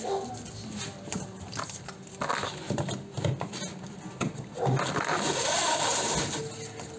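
Hands shifting the convertible roof's hydraulic motor unit and its lines out of the way: rustling and scraping with scattered clicks and knocks, the sharpest about two and a half and five seconds in.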